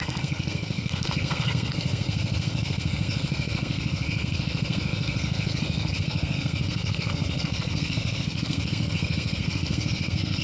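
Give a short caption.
A small engine running steadily nearby, a low even throb.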